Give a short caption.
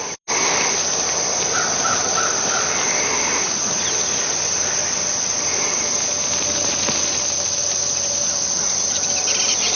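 Steady, high-pitched chorus of insects in the surrounding fields and woods, with a few faint bird calls now and then.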